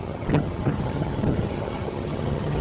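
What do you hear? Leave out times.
Storm wind gusting hard and buffeting the microphone: a loud, uneven rumbling rush that swells and eases, with a few sharp clicks.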